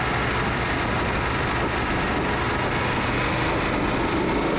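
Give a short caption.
Yamaha Ténéré 700's parallel-twin engine running at highway speed under a steady rush of wind and road noise.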